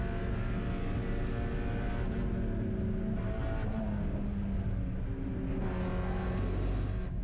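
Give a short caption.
Spec Miata race car's four-cylinder engine pulling hard, its pitch climbing slowly under load.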